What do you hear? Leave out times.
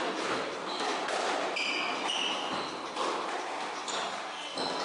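Squash rally: the ball cracking off rackets and the walls at irregular intervals, with short high-pitched squeaks of sneakers on the wooden court floor.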